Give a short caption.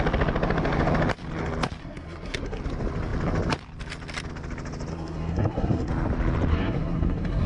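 A helicopter flies low nearby with a steady rotor beat and engine drone while mustering pigs toward the shooters.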